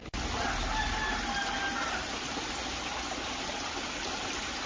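Shallow stream running over rocks, a steady rush of water. A rooster crows once faintly, a single drawn-out call early on.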